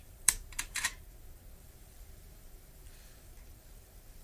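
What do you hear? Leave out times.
Flush side cutters snipping the excess wire leads of soldered resistors and diodes on a circuit board: a few sharp clicks.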